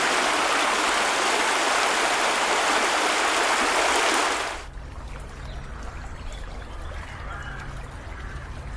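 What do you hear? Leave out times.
Trout stream water flowing, a faint steady wash.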